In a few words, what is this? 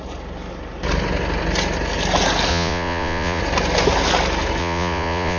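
pickup engine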